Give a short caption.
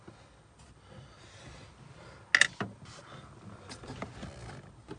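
Screwdriver working the screws out of the blower motor cover under a Ford Fiesta Mk6 ST's dashboard: runs of quick clicking with pauses between them, and a few louder single clicks later on.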